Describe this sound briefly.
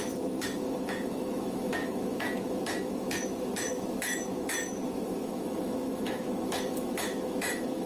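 Hand hammer striking red-hot steel wire cable on an anvil, forge welding the strands.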